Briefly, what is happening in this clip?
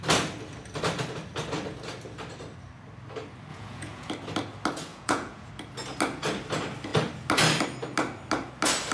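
Hand hammer striking a small metal part held on a wooden block.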